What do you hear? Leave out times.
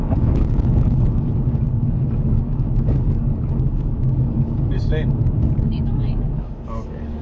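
Car driving at highway speed, its engine and tyre rumble heard from inside the cabin as a steady low drone.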